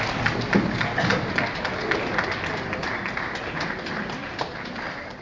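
Concert audience applauding, the clapping thinning out and dying away near the end.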